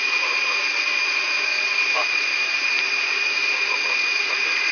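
Cockpit voice recorder audio from a Yak-42D during engine start: a steady hiss with a constant high whine, under faint, muffled crew voices.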